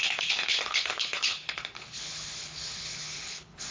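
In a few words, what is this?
spray can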